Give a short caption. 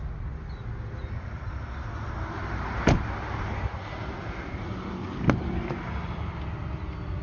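Doors of a 2021 Chevrolet Tahoe.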